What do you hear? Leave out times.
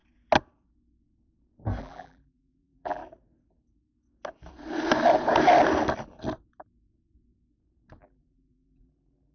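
Close handling noise: the camera and objects being moved and set down on a wooden tabletop, a string of short scrapes, a sharp click and a thump.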